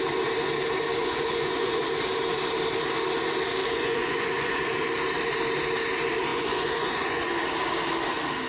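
Flow bench's vacuum motors running steadily, pulling air through a ported LS1 cylinder head's intake port at about 314 CFM. Near the end the motors are switched off and spin down with a falling whine.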